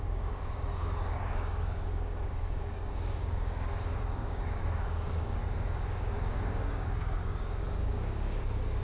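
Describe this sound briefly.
BMW F800 GS Adventure motorcycle's parallel-twin engine running in traffic, its revs rising and falling as it pulls away and slows.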